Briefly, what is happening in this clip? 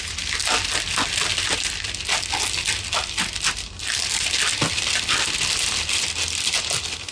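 Clear plastic zip-top bag crinkling.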